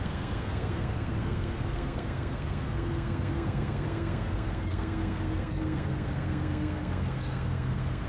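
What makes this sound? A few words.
traffic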